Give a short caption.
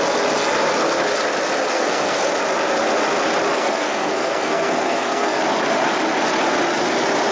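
A field of Pro Late Model stock car V8 engines running at racing speed around a short oval, loud and continuous, with the engine pitches rising and falling as cars pass.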